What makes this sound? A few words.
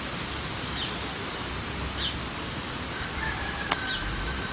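bird chirps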